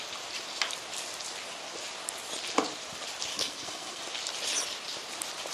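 Heavy rain falling steadily, an even hiss, with a few short sharp clicks over it, the loudest about halfway through.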